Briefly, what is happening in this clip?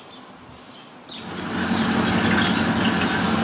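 Small birds chirping faintly.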